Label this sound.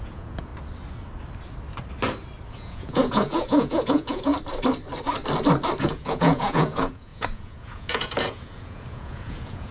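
hand saw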